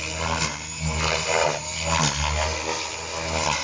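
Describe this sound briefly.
Radio-controlled 3D helicopter flying aerobatics: the drive and rotor pitch rises and falls as the rotor is loaded and unloaded, with a whooshing main rotor and frequent sharp cracks over a constant low hum.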